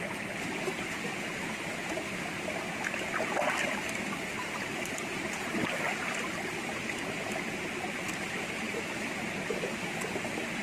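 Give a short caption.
Shallow stream running steadily over rock, with a few short splashes and knocks as hands and a knife work in the water.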